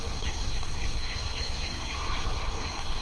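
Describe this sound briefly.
Predawn night chorus: a steady high-pitched insect drone with repeated trains of rapid chirping trills, over low rumble on the microphone.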